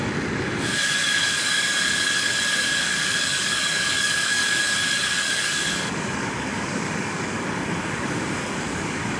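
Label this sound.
jet engine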